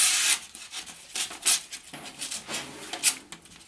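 Small multi-tool knife blade cutting through paper: a long rasping slice about half a second long at the start, followed by several shorter scraping strokes.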